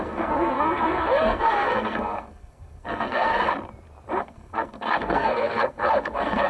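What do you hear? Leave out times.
RC rock crawler's electric motor and gearbox whining, the pitch rising and falling with the throttle as it climbs wooden steps.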